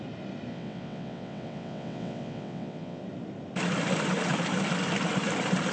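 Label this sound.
waterfall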